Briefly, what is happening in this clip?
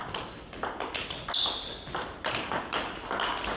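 Table tennis rally: the ball clicking back and forth off rubber bats and the table top, a quick run of sharp ticks.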